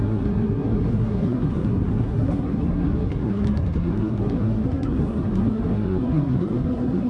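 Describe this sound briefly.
Cabin noise inside a Boeing 767-300 taxiing: a steady low rumble from the jet engines at taxi power and the wheels rolling on the taxiway, with a few faint ticks.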